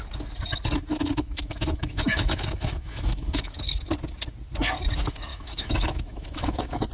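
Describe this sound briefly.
Hands handling heavy battery cables and small metal hardware on a 12-volt wiring board: scattered clicks, taps and light metallic clinks, with a few louder knocks.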